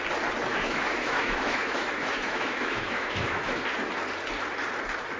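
Audience applauding, steady throughout and easing slightly near the end.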